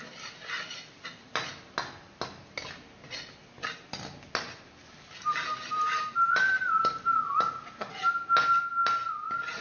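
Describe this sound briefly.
Sliced garlic frying in hot fat in a wok, sizzling, while a metal ladle stirs it and scrapes and taps against the pan.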